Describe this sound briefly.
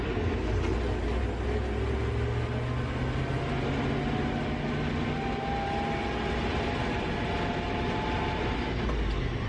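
Chevy 350 V8 in a 1969 Jeep M715 accelerating under load, heard from inside the cab. The engine pitch climbs and falls back as the manual gearbox is shifted up.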